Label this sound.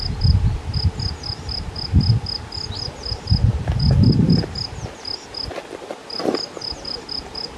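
insect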